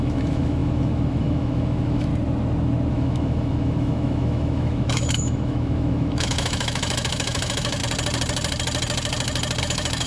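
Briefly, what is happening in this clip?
Hydraulic impact wrench hammering on rail-joint track bolts in long bursts.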